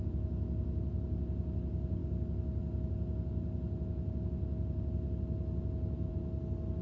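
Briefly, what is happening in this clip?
Regional diesel train running steadily, heard from inside.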